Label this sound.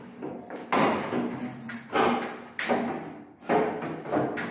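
window frame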